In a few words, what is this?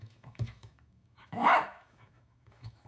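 dog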